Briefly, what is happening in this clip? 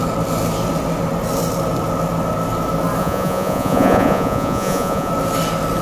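Steady rumbling hum with a constant tone, from a ventilation fan, over light sizzling of seasoned pork ribs on a charcoal grill.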